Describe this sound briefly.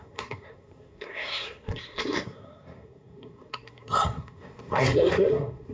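Girls eating ice cream topped with chilli sauce, tomato sauce and pepper, making short gagging, coughing and groaning noises and breathing hard.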